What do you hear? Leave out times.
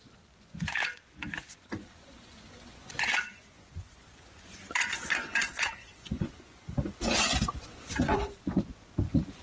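Caulking gun loaded with a tube of roofing tar, its trigger squeezed again and again to lay a bead of tar along a cast iron pipe.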